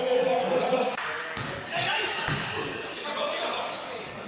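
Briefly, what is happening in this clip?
Volleyball match sounds in a sports hall: the ball is struck hard several times on serves, spikes and blocks, each a sharp slap.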